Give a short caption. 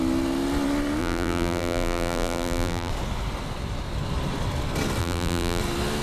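KTM 300 EXC two-stroke enduro bike under way, its revs climbing and dropping again several times as the rider works the throttle, with wind buffeting the helmet microphone.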